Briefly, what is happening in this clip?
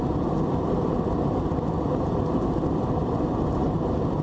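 Steady cabin noise of an Airbus A320 in climb, heard from a window seat over the wing: the CFM56 turbofans at climb power and the rush of air along the fuselage, mostly low in pitch and without change.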